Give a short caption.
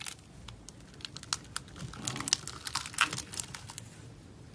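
Slime squeezed and worked in the hands, giving quiet bursts of crackling and popping.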